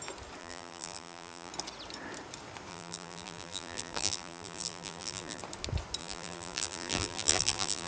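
Metal climbing gear racked on a harness, carabiners, quickdraws and protection, clinking and jingling with the climber's steps, in scattered light clicks that bunch up about seven and a half seconds in. A single dull knock comes about six seconds in.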